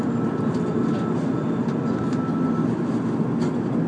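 Steady low hum inside the cabin of an N700-series Shinkansen car at a station platform, with a faint high whine that stops about two and a half seconds in.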